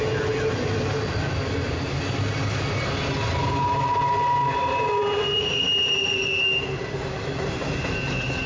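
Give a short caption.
Double-stack intermodal freight cars rolling past, with a steady rumble of steel wheels on rail. Over it, wheels squeal in several high, held tones that come and go.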